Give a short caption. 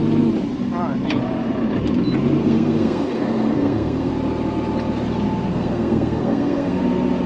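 Manitou telehandler's diesel engine heard from inside the cab, its revs rising and falling several times as the loader grabs and lifts a round straw bale.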